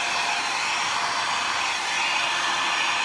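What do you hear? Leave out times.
Small hair dryer running steadily.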